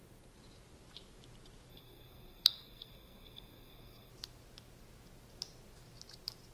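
Scattered small clicks and ticks as thin plastic-coated wires are looped and bundled by hand against a plastic window-blind headrail; one sharp click about two and a half seconds in is the loudest.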